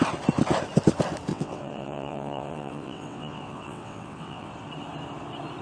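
A horse's hooves striking turf at a canter: a quick run of thudding hoofbeats that dies away about one and a half seconds in, leaving only faint steady background noise.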